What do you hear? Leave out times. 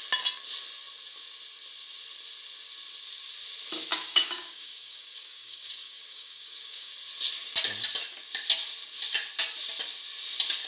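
Tomato, shallot, garlic and ivy gourd pieces sizzling in hot oil in a steel pot while a spatula stirs and scrapes them, with frequent clicks of the spatula against the metal.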